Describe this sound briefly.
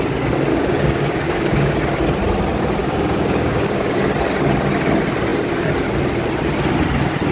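Steady low hum over a wash of background noise.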